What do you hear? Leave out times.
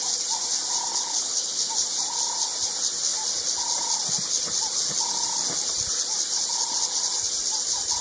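Steady, high-pitched insect chorus of bush crickets or cicadas.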